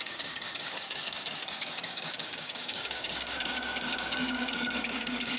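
Shop-built single-cylinder vertical steam engine, 3-inch bore and 3-inch stroke, running steadily under steam with a rapid, even beat while it belt-drives an automotive alternator. A steady tone and low hum join about halfway through.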